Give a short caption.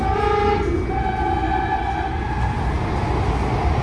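MARTA rapid-transit train running along the track with a steady, loud rumble.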